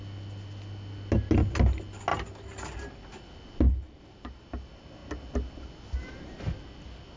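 Knocks and clatter of washing-machine motor parts and a screwdriver being handled on a metal workbench, the loudest knock about three and a half seconds in as the armature is set down. Then lighter ticks of the screwdriver against the armature's commutator end.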